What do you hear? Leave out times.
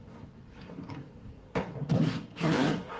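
Cordless drill-driver running in several short bursts, driving screws into plastic, with a rasping, grinding sound.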